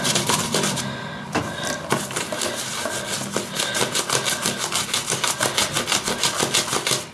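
Wet shaving lather squishing and crackling as a pure horse-tail-hair shaving brush is swirled against the palm: a fast run of soft clicks, about six a second, pausing briefly about one and a half seconds in and again near the end.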